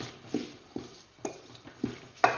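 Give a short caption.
A wooden spatula stirring mixed nuts in a large stainless-steel pan over a gas flame.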